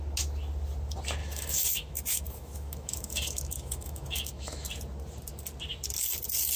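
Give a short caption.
Hands working on an e-bike's wiring: cables and plastic plug connectors rustle and scrape, and a hook-and-loop strap on the frame is ripped open in several short tearing noises.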